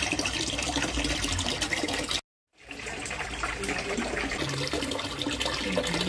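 Water trickling and splashing steadily, broken by a brief dropout to silence a little under two and a half seconds in.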